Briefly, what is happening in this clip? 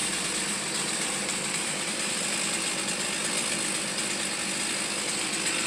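Steady engine noise from a Komatsu mini excavator running while its grapple holds the willow trunk, with no clear change in speed.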